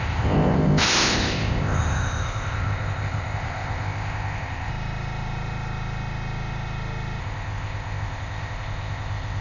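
New York City subway train running with a low, steady rumble as it pulls along a station platform, with a loud hiss of air about half a second in, fading over about half a second.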